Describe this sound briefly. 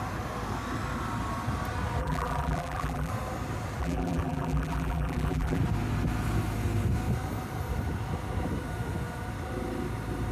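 Caterpillar M315D wheeled excavator's diesel engine running while the hydraulics work the boom and tiltrotator bucket, the engine note rising and easing with the load.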